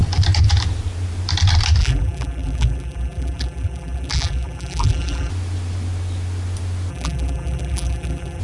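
Computer keyboard typing in two short bursts of quick keystrokes, then a few single clicks, over a steady low hum.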